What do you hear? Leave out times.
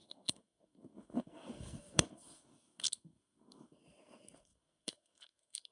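Irregular sharp clicks and snaps mixed with short bursts of crunching, at an uneven pace.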